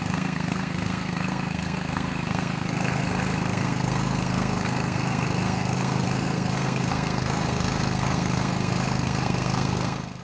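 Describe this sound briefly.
Ruris 732K petrol garden tiller running steadily under load while tilling soil.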